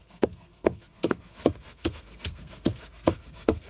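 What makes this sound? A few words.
chopping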